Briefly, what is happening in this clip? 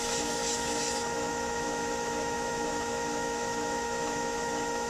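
Electric pottery wheel's motor running with a steady hum made of several fixed tones.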